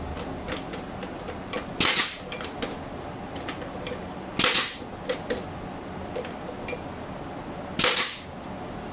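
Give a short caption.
Pneumatic brad nailer firing brads into cedar fence-picket boards.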